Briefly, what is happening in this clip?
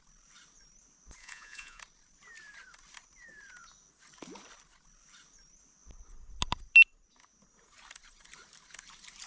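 Water sloshing and splashing lightly against a fishing kayak.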